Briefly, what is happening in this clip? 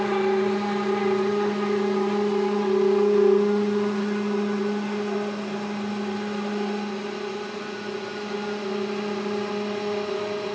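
CNC 3040 router's spindle running with a steady whine as the machine V-carves a wood board.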